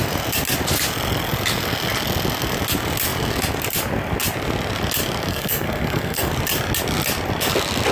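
Two metal-wheeled Beyblade tops, Galeon and Galux, spinning in a plastic stadium and clashing: irregular sharp metallic clicks, two or three a second, over a faint steady whir of their spinning.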